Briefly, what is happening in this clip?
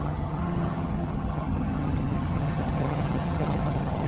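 BMW M3 race car's straight-six engine running hard around the track, heard from inside the cockpit.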